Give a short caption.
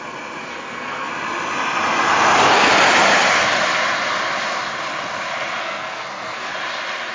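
Bus driving past close by.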